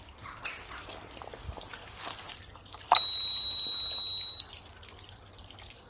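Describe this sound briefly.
Thornycroft TK-50 marine diesel start-up.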